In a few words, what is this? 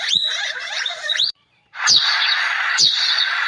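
sparrow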